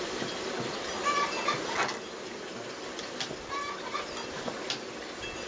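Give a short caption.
Honeybee colony humming steadily around its opened comb, with a hen clucking again and again in the background and a few knocks from handling.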